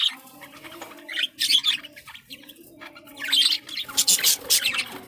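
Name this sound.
budgerigar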